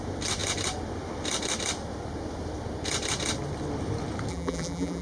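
Camera shutter firing in three quick bursts of about four frames each, in continuous shooting mode.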